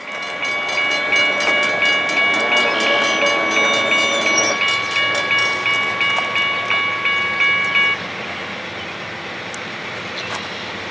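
Diesel locomotive air horn of an approaching CSX intermodal freight train sounding one long chord for about eight seconds, with an even pulse of about three beats a second. It cuts off sharply, and the train's steady rumble carries on.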